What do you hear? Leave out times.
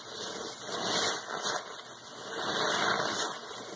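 A soapy sponge squeezed by hand in a basin of foamy water, several times.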